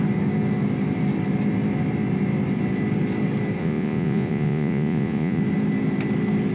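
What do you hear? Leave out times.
Boeing 747-400 jet engines heard from inside the passenger cabin: a steady, even drone with a thin high tone running through it.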